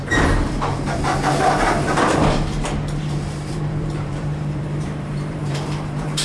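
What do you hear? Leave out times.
Dover hydraulic elevator car: a steady low hum.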